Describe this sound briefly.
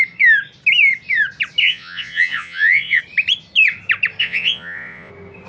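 Pelanduk semak babbler singing a fast, continuous run of loud chirping whistled notes that swoop up and down.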